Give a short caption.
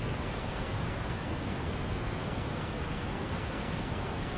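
Steady, loud rush of a whitewater creek rapid pouring over a steep drop.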